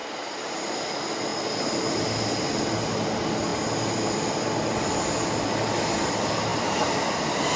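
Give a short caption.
Electric commuter train passing close by on the tracks below.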